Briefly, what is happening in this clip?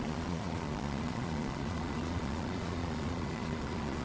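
Heavy farm machinery running steadily: the diesel engines of large combines and tractors working a corn field make a continuous low rumble with a constant hum.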